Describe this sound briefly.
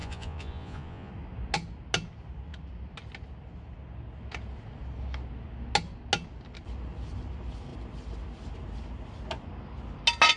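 Steel lug nuts clicking and clinking as they are threaded onto the wheel studs by hand.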